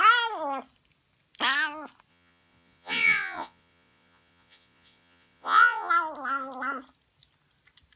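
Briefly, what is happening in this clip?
Siamese cat meowing over and over while eating from its dish.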